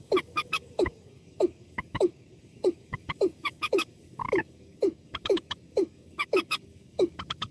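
Watercock (ayam-ayaman) calls mixed with a second bird's calls: a steady series of short notes that slide down in pitch, about one and a half a second, with quick sharp ticking notes in between.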